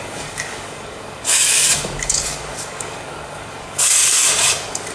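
Aerosol spray can fired through a straw nozzle onto the rusted screws of an old wooden axe handle, in two short hissing bursts of about half a second each, about one and a half seconds in and again near four seconds in. A few faint clicks follow the bursts.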